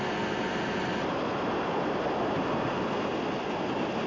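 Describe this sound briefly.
Ultralight aircraft's engine and propeller running steadily in flight, heard from on board.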